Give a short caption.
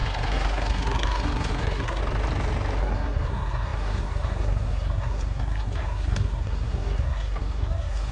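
1958 Massey Ferguson 35's 2.5-litre three-cylinder diesel engine running steadily under load, pulling a mounted two-furrow plough through the soil.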